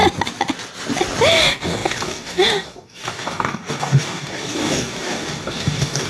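Packaging being handled while a slow cooker is unboxed: rustling and light knocks, with two short squeaky sounds about one and a half and two and a half seconds in.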